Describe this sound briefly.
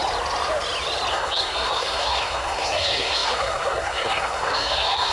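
Mixed wetland birds calling: a dense chorus of many short, high calls.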